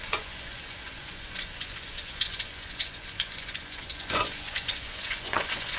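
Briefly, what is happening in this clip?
Chopped chillies, shallots and garlic sizzling steadily in hot oil in a wok, with a metal spatula scraping and knocking against the wok as the mix is stirred.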